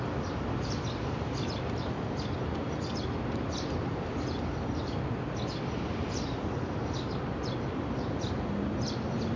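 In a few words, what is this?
bird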